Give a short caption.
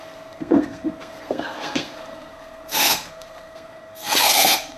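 Three short hisses of an aerosol spray can fired through its straw nozzle in quick succession, spraying cleaner to flush chips out of a lathe quick-change tool post.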